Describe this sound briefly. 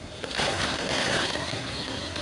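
Crickets chirping steadily in the background, a fast, even pulsing trill.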